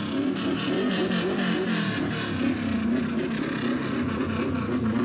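A motorcycle engine running and revving, its pitch rising and falling, as the bike with two riders comes around a corner into view.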